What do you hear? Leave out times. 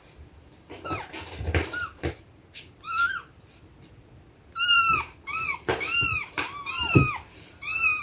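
Two-week-old kittens mewing.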